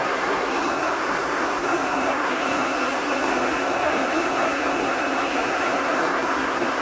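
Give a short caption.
Electric heat gun running steadily, its fan blowing hot air onto wax-coated canvas. The sound is an even rush of air and motor with no change in level.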